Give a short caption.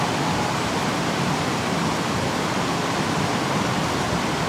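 River water rushing steadily, an even hiss with no rhythm.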